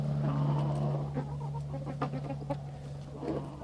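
Silkie chickens clucking softly while their beaks tick against dried black soldier fly larvae in a plastic tub.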